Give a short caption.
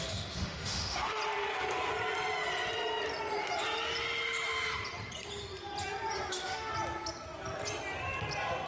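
Basketball being dribbled on a hardwood court during live play, with players' shouts and calls in between, echoing in a large sports hall.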